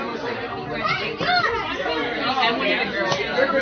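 Several people talking at once in a room: overlapping party chatter.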